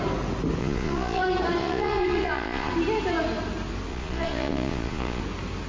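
People talking indistinctly, a woman's voice most prominent, with two light knocks, one about half a second in and one near the end.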